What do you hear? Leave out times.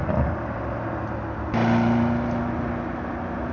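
2025 Audi RS Q8 Performance's twin-turbo V8 on the road. It first cruises at a steady note over road noise.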